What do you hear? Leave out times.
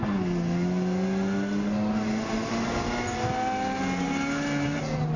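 Car engine revving up and down again and again.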